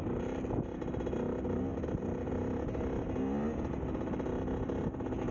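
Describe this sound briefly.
KTM two-stroke dirt bike engine running under the rider.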